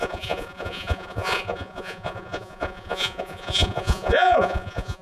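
Quick, irregular thuds and slaps of feet running in place with high knees during a boxing cardio drill, with hard breathing and one loud shouted 'ha' about three-quarters of the way through.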